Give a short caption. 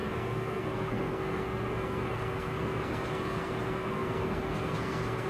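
A steady machine hum with one constant tone runs throughout.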